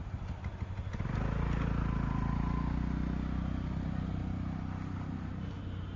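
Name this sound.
motorcycle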